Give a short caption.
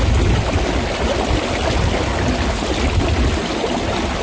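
Mountain stream running steadily over rocks, swollen after days of winter rain.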